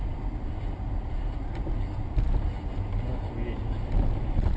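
Road vehicle driving: a steady low rumble of engine and road noise.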